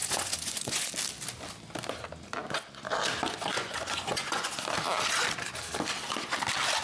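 Panini Donruss NBA retail blaster box being opened and handled by hand: irregular crinkling and scraping of cardboard and wrappers, louder a little past the middle and again near the end.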